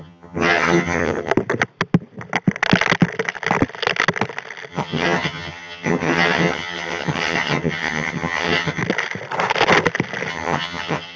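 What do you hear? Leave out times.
Gravel and small rocks rattling and clashing against the steel suction nozzle of a Model 625 HD P hand gold dredge as it vacuums the riverbed, heard through an underwater microphone.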